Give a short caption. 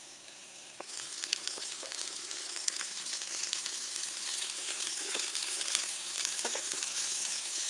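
Sliced vegetables (peppers, carrots, broccoli, green beans) sizzling on a hot Himalayan salt block.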